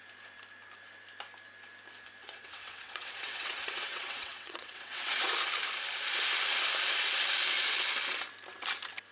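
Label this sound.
pouring snacks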